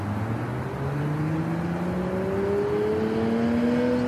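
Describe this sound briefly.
A car engine accelerating.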